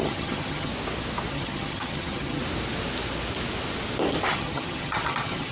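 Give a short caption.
Scattered light clicks and taps of a small Phillips screwdriver and tiny screws being handled while unscrewing a laptop's bottom case.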